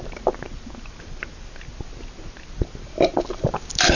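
Close-miked mouth and swallowing sounds of a person drinking from a glass: faint small wet clicks at first, then two louder, sharper sounds about three and four seconds in, as the drink is finished and the glass lowered.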